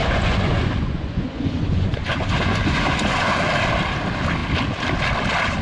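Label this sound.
dog splashing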